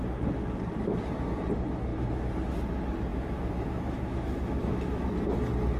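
Steady low mechanical hum of harbour ambience beside moored steel fishing boats, with a few faint knocks about half a second in and again near the end.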